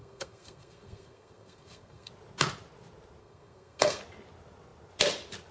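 Three strikes of a Cold Steel Trail Boss axe splitting an upright log round, about a second and a quarter apart, the second and third the loudest. The round is soft from rain, so it splits easily.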